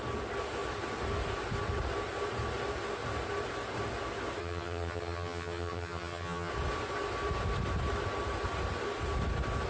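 Steady background hum with a faint high whine running through it, and a low rumble that swells a few times, most strongly near the end.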